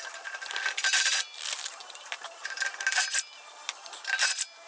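Ridgid cordless impact wrench hammering lug nuts off a wagon wheel, running in several short bursts, each a rapid clatter of blows with a steady whine, with brief pauses between.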